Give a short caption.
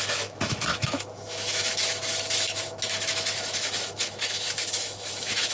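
Rubbing and scrubbing against a surface during kitchen cleaning, a continuous scratchy friction sound. A few sharp knocks break into it.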